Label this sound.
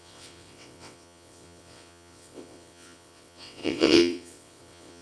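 cough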